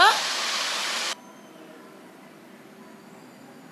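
A woman's voice says the letter 'b', followed by a steady hiss of recording noise that cuts off suddenly a little over a second in, leaving only faint background noise.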